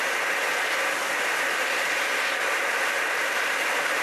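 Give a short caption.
Car driving at a steady road speed, heard from inside the cabin.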